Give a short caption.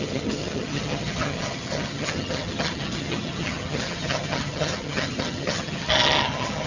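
Alaska Railroad passenger cars rolling past, the wheels rumbling and clicking over the rail joints.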